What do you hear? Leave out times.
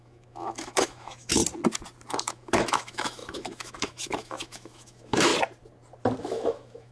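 Clear plastic shrink wrap being torn and crinkled off a cardboard hockey card box, with many sharp clicks and small knocks as the box is turned in the hands. A faint steady hum lies underneath.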